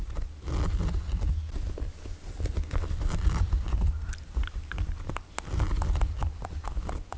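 Close-miked ASMR tapping and rubbing: many irregular soft clicks and taps over a steady low rumble, like hands and fabric brushing against the microphone.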